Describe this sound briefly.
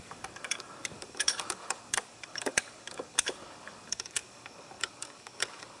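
Light, irregular metal clicks and taps of a wrench working the pinch bolt on a motorcycle's lower clutch-cable bracket as it is tightened.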